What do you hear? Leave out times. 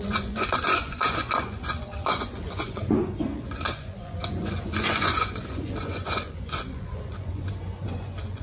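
Puppies eating from food bowls.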